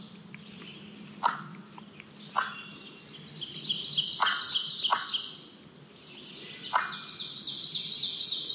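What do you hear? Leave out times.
Turkey call yelping: scattered single clucks and yelps.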